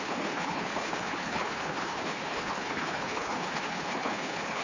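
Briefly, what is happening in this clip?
River water flowing over rocks, a steady unbroken rush.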